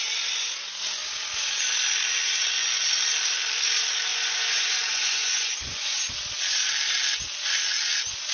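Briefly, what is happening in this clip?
Angle grinder with an abrasive cut-off disc cutting into a rusty square steel tube, a loud harsh grinding with a high whine that dips and recovers several times as the disc bites.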